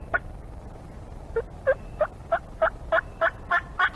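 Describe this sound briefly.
Turkey yelps: two single notes.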